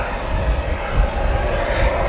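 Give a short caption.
Boeing 767 jet engines running steadily, a continuous rumble with a faint steady whine above it.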